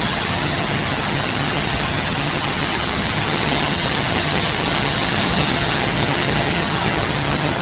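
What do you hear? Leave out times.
Pacific Ocean surf washing onto the beach in a steady wash, mixed with strong wind buffeting the microphone in a low, fluttering rumble.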